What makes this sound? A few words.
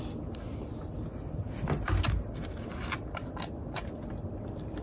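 dog footsteps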